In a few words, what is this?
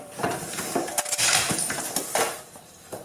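clattering objects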